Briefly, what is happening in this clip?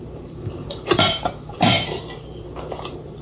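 Metal spoon and fork clinking and scraping against a ceramic plate while cutting food.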